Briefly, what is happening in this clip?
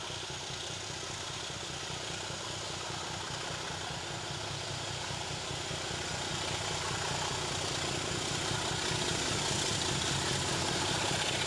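BR Class 25 diesel locomotive's Sulzer six-cylinder engine working under power as it pulls a passenger train toward and past the listener, growing steadily louder, with a faint high whine rising over the engine note.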